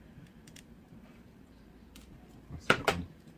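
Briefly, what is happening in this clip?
Small hand tools being set down on a hard workbench.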